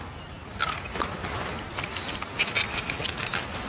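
A person chewing the tail and stinger of a dried scorpion: a few small, scattered crunches, one about a second in and several more from about two to three and a half seconds.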